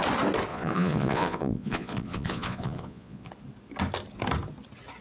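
Clear plastic packaging tray being pulled out of a cardboard collection box and handled: rustling and scraping with a brief squeak in the first second or two, then a few sharp plastic clicks about four seconds in.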